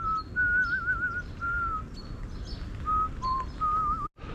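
A person whistling a slow tune: a string of short and longer notes with an even tremble in the pitch. The sound breaks off for an instant near the end.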